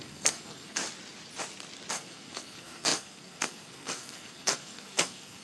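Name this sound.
blade cutting vegetation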